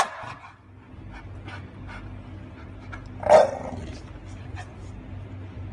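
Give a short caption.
Pit bull–type dog barking.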